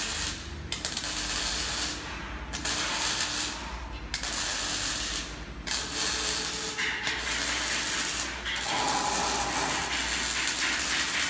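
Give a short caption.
Arc welding of steel fence tubing.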